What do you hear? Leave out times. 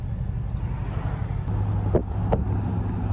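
Steady low rumble of road and engine noise inside a Ram pickup's cab while it drives towing a boat trailer.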